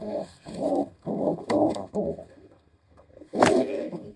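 A bad-tempered domestic pigeon coos in several rolling bursts. About three and a half seconds in comes a sudden loud wing flap.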